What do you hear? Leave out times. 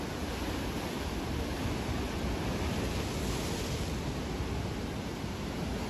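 Rough sea surf breaking and rushing up the shore in a loud, continuous wash of waves.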